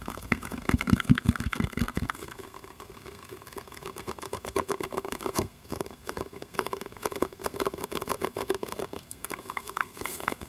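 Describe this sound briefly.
A sponge squeezed and scrunched close to the microphone for ASMR: a dense, irregular crackling and squelching.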